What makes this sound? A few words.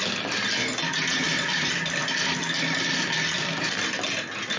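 marble run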